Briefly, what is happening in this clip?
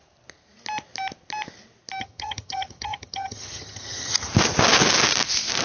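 Flip phone keypad beeping as its buttons are pressed: many short beeps of one pitch, in quick runs with pauses between. A few louder rushes of noise break in.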